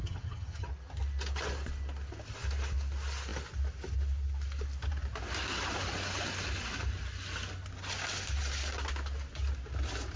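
Rustling of banana leaves in three swells, about one, five and eight seconds in, over a low rumble that comes and goes.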